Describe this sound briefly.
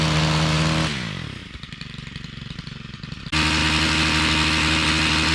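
Gas-powered pole saw's small two-stroke engine: blipped up and down a few times.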